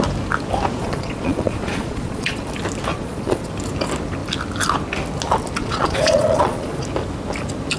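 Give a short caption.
Close-up eating sounds: chewing and biting with many small sharp clicks and snaps, some of them from stink-bean (sataw) pods being split open by hand.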